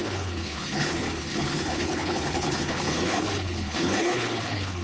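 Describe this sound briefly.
Nissan CA18DET turbocharged twin-cam four-cylinder idling steadily.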